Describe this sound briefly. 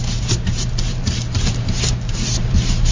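Stiff flat paintbrush dry-brushing paint onto a bunny cut-out: quick, scratchy strokes of dry bristles dragged over the surface, many in a row.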